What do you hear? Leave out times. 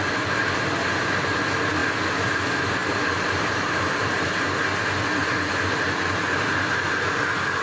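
Steady loud mechanical drone with a faint high whine running through it.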